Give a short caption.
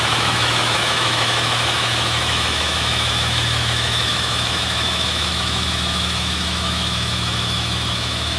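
Diesel engine of a 2001 Freightliner FS65 Blue Bird school bus idling steadily.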